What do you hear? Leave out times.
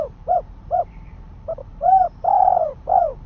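Spotted dove (tekukur) cooing over and over in quick phrases of short, rounded coos.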